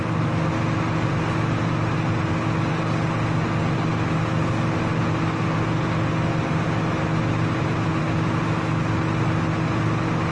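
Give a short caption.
A steady mechanical hum with a low droning pitch.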